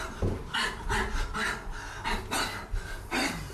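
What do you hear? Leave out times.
A man's sharp, panting exhalations in quick irregular succession, a fighter breathing out hard with his punches while shadowboxing.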